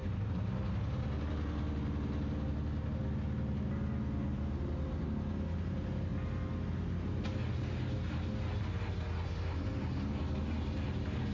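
Motorcycle engine running steadily under way, its note shifting slightly a couple of times.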